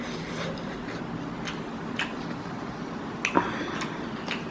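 A few soft, sharp clicks and ticks from a metal fork working in a paper instant-noodle cup while eating, over a steady low room hum.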